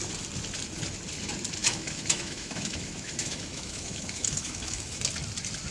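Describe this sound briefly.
Hail and rain falling hard on a concrete driveway and stone paving: a steady hiss dense with sharp ticks of hailstones striking the ground.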